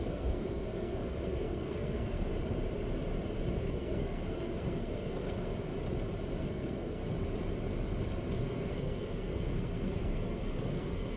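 Steady low road noise heard inside the cabin of a Chery Tiggo 7 Pro driving on a wet road: tyre and engine rumble with no distinct knocks or events.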